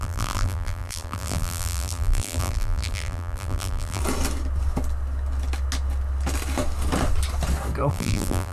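Cutting and opening a sealed cardboard case of trading-card boxes: a blade slicing through packing tape and cardboard, with scattered short clicks and scrapes as the flaps are worked open, the strongest about two and a half seconds in.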